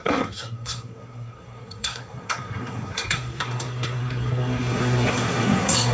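Metal hand tools clinking as a socket wrench tightens exhaust header nuts, with several irregular sharp clinks in the first four seconds. A steady low hum grows louder in the second half.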